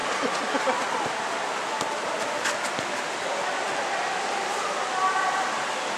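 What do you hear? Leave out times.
Indoor football game: a steady rushing hall noise with players' voices calling out here and there, and a few short knocks of the ball being kicked.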